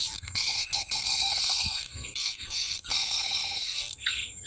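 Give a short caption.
Outdoor insect chorus: a steady high-pitched trill with short bird chirps.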